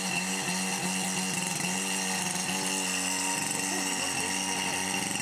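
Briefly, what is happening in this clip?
Tohatsu V38CS portable fire pump's engine running steadily under load while pumping water, with the hiss of the water jet from the hose nozzle mixed in.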